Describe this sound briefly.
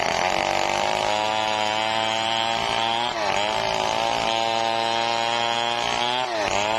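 Stihl two-stroke chainsaw running at full throttle while ripping lengthwise through a mahogany log.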